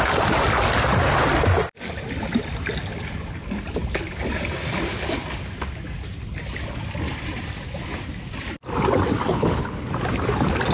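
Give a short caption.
Kayak paddling: paddle strokes dipping and splashing in the water.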